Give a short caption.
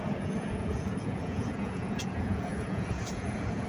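Steady street traffic noise, a low rumble of vehicles with faint voices in it.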